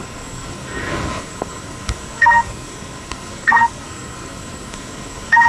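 LG KP500 Cookie touchscreen giving three short key-tone beeps as its menu buttons are pressed with the stylus, with faint taps of the stylus on the screen between them.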